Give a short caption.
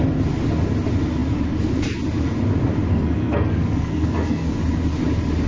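Small-log softwood sawmill line running: a steady din of conveyor chains, rollers and drive motors, with a few sharp clacks as cants and boards knock on the chain transfer deck.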